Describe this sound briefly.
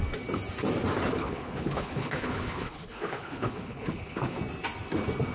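Automatic N95 cup mask machine running: a continuous clatter of clicks and knocks from its indexing conveyor and stations.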